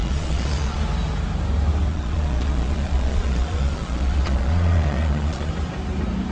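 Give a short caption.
Steady low rumble of a car driving: engine and road noise.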